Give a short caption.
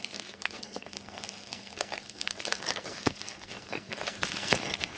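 Plastic packaging crinkling and tearing as a package is opened by hand.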